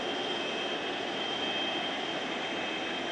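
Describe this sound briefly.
Airliner engines as a plane passes.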